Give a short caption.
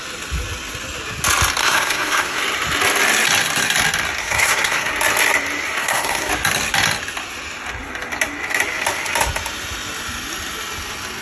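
Glass marbles rolling and clattering down through a plastic toy track playset, clicking against the plastic and against each other as they drop into the collection chute.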